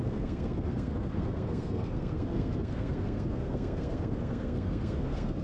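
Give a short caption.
Steady road and wind noise from a Tesla Model Y Long Range driving along, a constant rushing with most of its weight low down.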